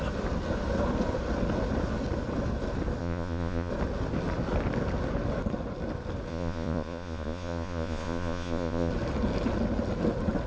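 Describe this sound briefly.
Wind rushing over the microphone of a camera riding on a track bike at race speed in a pack, with a steady hum of tyres rolling on the velodrome's wooden boards.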